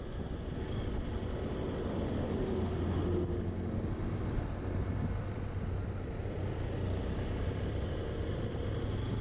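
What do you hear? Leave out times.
Zontes X1 350's liquid-cooled single-cylinder engine under way on a ride, its note rising and falling with the throttle, with wind buffeting the microphone.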